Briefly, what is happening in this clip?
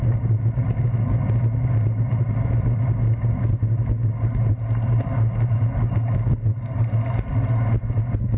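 Steady loud low rumble of a bicycle riding over wet pavement, heard through a handlebar-mounted GoPro Hero 2's sealed housing as road vibration and wind noise, easing briefly a couple of times.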